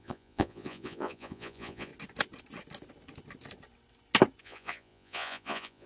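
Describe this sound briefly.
A screwdriver clicking and scraping on a Lucas A115 alternator's plastic rear cover and metal case as its screws and noise suppression capacitor are taken off. Scattered clicks and taps.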